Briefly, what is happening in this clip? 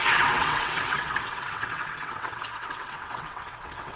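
Food sizzling and crackling in a hot pan, with stirring.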